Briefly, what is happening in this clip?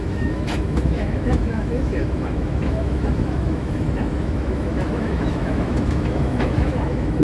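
Passenger train rolling slowly out of a station, heard from an open coach doorway: a steady low rumble with scattered clicks and knocks from the wheels and coaches.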